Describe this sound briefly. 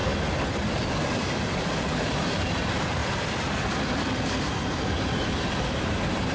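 Freight cars of a Union Pacific mixed freight train rolling past, a steady rumble of wheels on rail that holds at one level throughout.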